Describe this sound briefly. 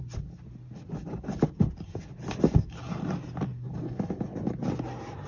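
Cardboard box being handled and its lid lifted off: soft rubbing and scraping of cardboard with scattered light taps.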